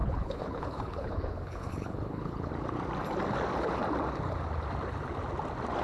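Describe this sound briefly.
Sea water washing and lapping against the rocks of a breakwater, swelling louder a few times, with wind rumbling on the microphone.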